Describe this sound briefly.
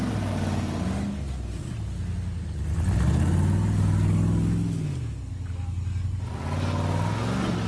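Rock-crawling Jeep buggy's engine revving up and down in repeated surges as it works up a rock ledge under load.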